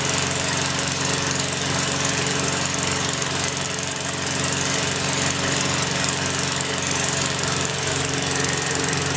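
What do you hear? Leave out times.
Petrol lawn mower's Predator single-cylinder four-stroke engine running steadily at a constant speed while the mower drives itself across the grass.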